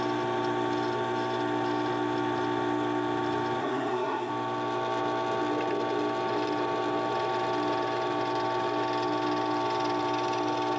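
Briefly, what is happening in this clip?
Craftsman 10-inch benchtop drill press running steadily, its motor and spindle giving a constant whine and hum as the bit drills a hole through a Douglas fir walking stick.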